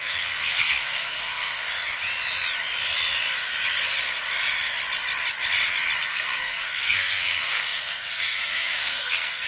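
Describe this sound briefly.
A large gull colony calling: a continuous chorus of many overlapping short, high calls.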